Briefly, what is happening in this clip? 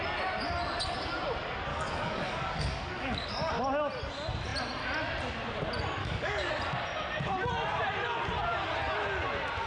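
Dodgeballs bouncing and thudding on a hardwood gym floor over and over, mixed with several people's voices calling out, all echoing in a large hall.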